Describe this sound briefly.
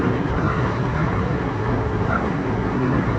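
Geese honking.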